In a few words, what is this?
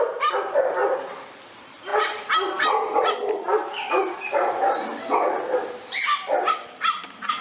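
dog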